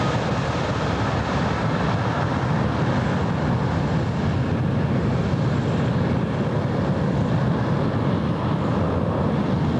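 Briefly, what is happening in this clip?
Twin-engine jet airliner's engines running as it taxis and turns onto the runway: a steady jet roar.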